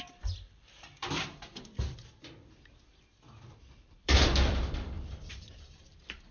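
Scattered knocks and clatter, then a loud thump with a rushing noise about four seconds in that fades over about a second.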